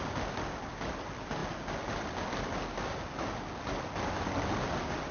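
Shallow creek water running over rocks, a steady rushing noise.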